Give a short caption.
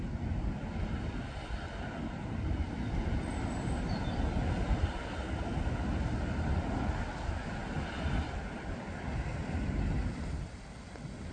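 A BMW car pushing slowly through deep floodwater, the water surging and sloshing around it in a steady rush, with wind buffeting the microphone.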